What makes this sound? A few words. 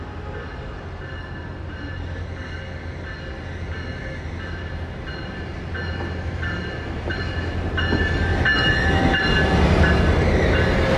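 train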